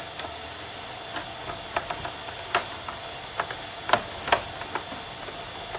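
Scattered light clicks and taps, irregularly spaced: a hand screwdriver and small screws against the plastic back cover of a small Samsung LCD TV as it is screwed back together.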